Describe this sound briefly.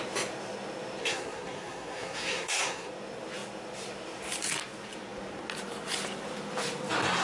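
Scattered kitchen knocks and clicks over a steady hum.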